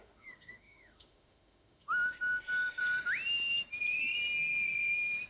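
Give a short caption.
A woman whistling through pursed lips, a come-hither call.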